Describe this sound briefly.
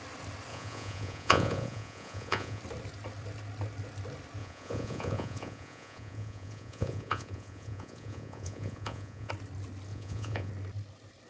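Wooden spoon stirring cooked cowpea leaves into frying tomatoes in an aluminium pot, with scattered knocks and scrapes against the pot over a faint sizzle.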